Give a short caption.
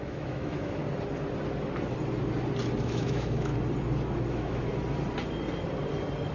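Steady low machine hum, typical of a shop's open refrigerated display cases.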